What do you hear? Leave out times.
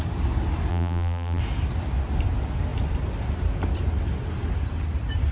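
Outdoor backyard ambience: a steady low rumble with a few faint, scattered clicks and taps.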